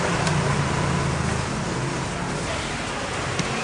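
Street traffic: a motor vehicle engine running close by, a steady low hum over general road noise.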